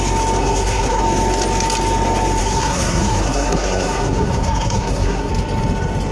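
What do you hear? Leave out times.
Tractor running steadily under load while a disc harrow cuts and breaks up dry soil.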